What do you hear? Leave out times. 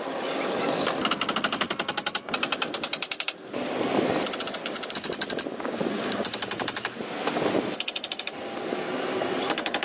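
Wooden poles knocking and clattering as they are laid and struck, with stretches of fast repeated tapping and many sharp single knocks.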